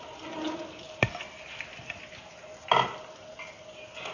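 Sliced onions frying faintly in hot oil in a steel pan, a low sizzle. There is a sharp click a little under a second in and a brief louder knock of a utensil about two and a half seconds in.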